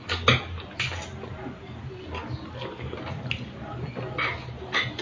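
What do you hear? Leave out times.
Someone eating by hand: scattered short smacks and clicks of chewing, with light taps of fingers and food against a plate, over a faint low hum.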